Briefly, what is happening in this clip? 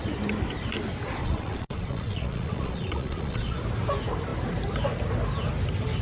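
Chickens clucking in the background, many short calls throughout.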